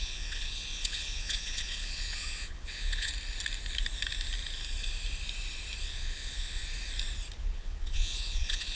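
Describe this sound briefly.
Aerosol spray paint can hissing in long continuous bursts, stopping briefly several times between strokes.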